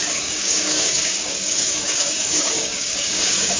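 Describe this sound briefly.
Kitchen tap running steadily into a stainless-steel sink, the stream splashing over hands and whatever is being washed under it.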